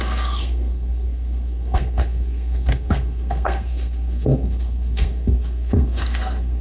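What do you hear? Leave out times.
Rustling, scraping and light clicks of things being handled and moved on a tabletop.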